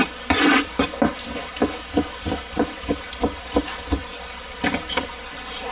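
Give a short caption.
Knife chopping a sea anemone into pieces on a plastic cutting board.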